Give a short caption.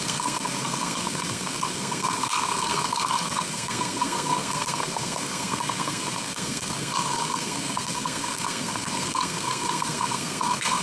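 Winter white dwarf hamster gnawing on a woven wicker treat ball: faint, rapid little clicks and crackles, with a couple of louder clicks.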